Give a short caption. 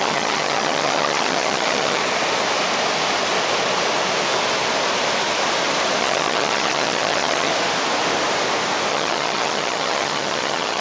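Steady rush of a small creek in flood, a trickle of a stream turned into a fast, muddy torrent churning over rocks and debris.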